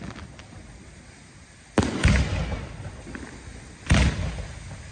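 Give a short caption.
Aerial firework shells exploding in a display.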